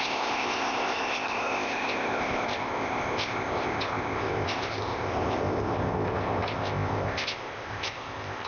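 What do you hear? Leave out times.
SRT GEA-class diesel-electric locomotive pulling its train out, its diesel engine running under load as it passes close.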